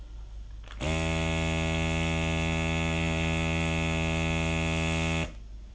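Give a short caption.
Aerocolor battery airbrush pen's small air pump running with a steady buzzing hum as it blows ink off a felt-tip marker.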